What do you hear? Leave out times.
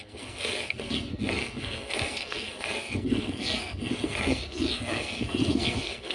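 A camel being milked by hand into a steel bowl.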